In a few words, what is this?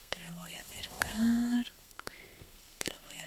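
whispering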